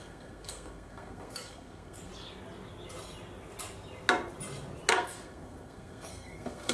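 A serving spoon knocking and scraping against a metal cooking pot as cooked rice is spooned in: a few faint taps, then four sharp clanks in the second half.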